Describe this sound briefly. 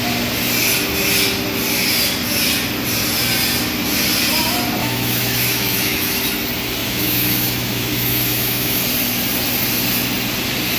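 Steady drone of factory machinery: motors and air blowers running with a constant low hum and a hiss over it, and a few faint knocks.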